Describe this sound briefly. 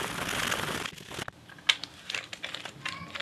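Bristle scrub brush scrubbing over a leaded stained-glass panel, working liquid patina into the solder seams.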